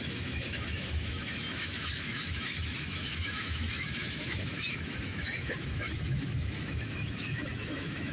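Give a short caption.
Freight cars of a mixed manifest train (tank cars, a flatcar and covered hoppers) rolling past close by: a steady, mostly low rumble of steel wheels on the rails, with scattered rattling from the cars.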